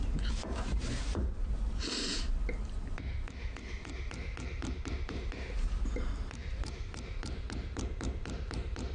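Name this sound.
mallet and chisel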